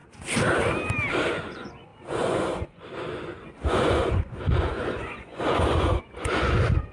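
Footsteps in loose, dry sand: a soft crunching swish about every 0.8 seconds at walking pace.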